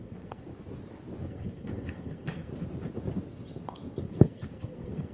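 Dry-erase marker writing on a whiteboard: faint short squeaks and scratches, one for each stroke of the letters, with a single sharper knock a little before the end.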